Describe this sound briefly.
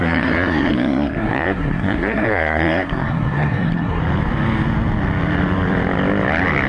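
Motocross bike engine heard close up from the bike itself, under hard throttle, its pitch rising and falling over and over as the rider accelerates, backs off and shifts through the corners and straights.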